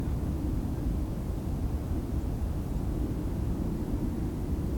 berlin, tempelhofer feld: grasland - berlin, tempelhofer feld: grassland
cold and windy afternoon (-10 degrees celsius), people busy with kites, promenaders and the sound of motorway a100 in the background
Berlin, Germany, 4 December